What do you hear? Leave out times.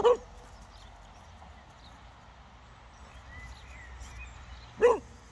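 Cocker spaniel barking at a snowman it is wary of.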